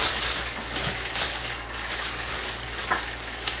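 Plastic bubble-wrap packaging rustling and crinkling quietly as it is handled and pulled open, with a small click about three seconds in.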